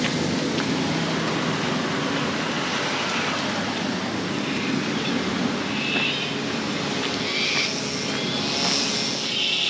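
Steady rumble of road traffic, with bird calls over it in the second half.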